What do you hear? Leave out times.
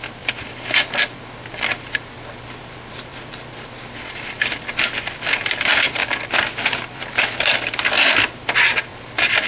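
Fillet knife cutting a small pike's fillet free on newspaper.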